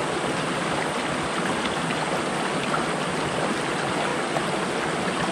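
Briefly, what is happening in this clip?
Shallow rocky stream flowing over and between boulders: a steady, soft, even water sound with no distinct events.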